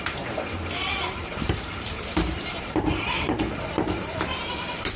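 A butcher's knife chopping goat meat on a wooden block makes sharp, irregular knocks, most of them from about two seconds in. A goat bleats twice in the background.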